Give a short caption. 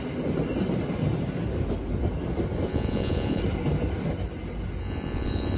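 MBTA commuter rail train passing close along the platform.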